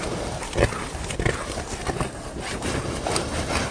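Fingernails scratching and tapping on a printed metal tin and its rim, close up: a soft scraping rustle with irregular small clicks, the sharpest about a second in.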